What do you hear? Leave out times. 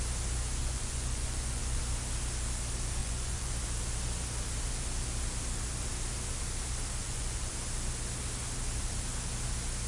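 Steady hiss with a low electrical hum underneath: the noise floor of an old videotape recording over silent title cards.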